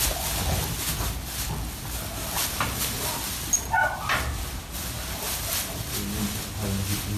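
A dog playing with calves in straw bedding: repeated rustling and scuffling in the straw, a short high-pitched animal sound about three and a half seconds in, and a low drawn-out animal sound near the end.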